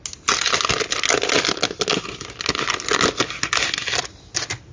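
Clear plastic packaging bag crinkling and crackling as a pack of stickers is handled and drawn out of it, a dense run of crackles lasting about four seconds, followed by a couple of faint ticks.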